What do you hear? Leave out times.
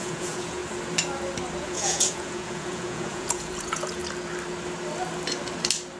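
Eating by hand from stainless steel plates: wet chewing and mouth sounds with scattered light clicks of fingers against the plates, over a steady hum.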